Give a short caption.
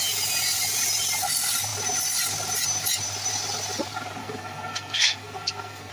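Electric wood lathe humming steadily while a hand-held turning chisel cuts into the spinning wooden blank in repeated scraping, hissing passes, with a few sharp clicks of the tool.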